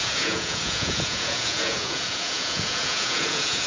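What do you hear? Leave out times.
Bulleid West Country class steam locomotive: a steady hiss of steam.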